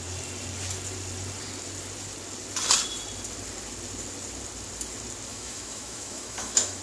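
Red spinach with a little water left in it simmering in a nonstick wok on a gas burner, a steady soft sizzle, as the last of the water cooks off. Two sharp taps break it, one about three seconds in and another near seven seconds.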